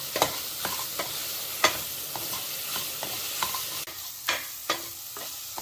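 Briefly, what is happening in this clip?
Soya chunks frying in oil in a steel pan, stirred with a spatula.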